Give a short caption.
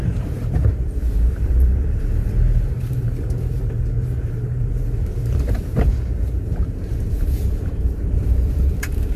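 Low steady rumble of a car's engine and tyres, heard from inside the cabin, as it moves slowly over an icy, gravelly road and turns around, with scattered short clicks and knocks from the tyres on the rough surface.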